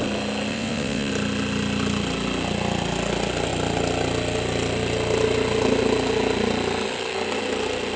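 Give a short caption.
Reciprocating saw with a metal-cutting blade plunging into and cutting through foil-faced polyiso rigid foam board.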